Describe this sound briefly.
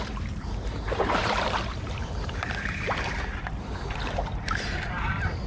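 Wind rumbling on the microphone over water lapping at the flooded bank, broken by irregular short rustles and brushes.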